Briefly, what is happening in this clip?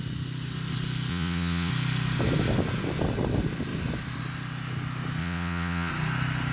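A steady engine hum under gusts of wind on the microphone.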